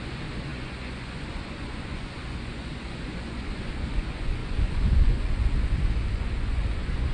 頭城鎮大坑里, Yilan County - Streams to the sea
Streams to the sea, Sound of the waves
Sony PCM D50+ Soundman OKM II